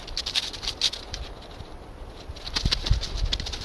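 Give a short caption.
Dry fallen leaves crackling and rustling as a hoe drags and chops through a pile of them.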